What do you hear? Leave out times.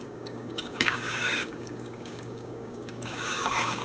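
Metal spoon stirring thick, creamy chicken and dumplings in a slow-cooker crock: soft wet squelching.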